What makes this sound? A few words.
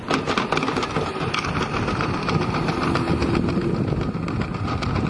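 toy washing machine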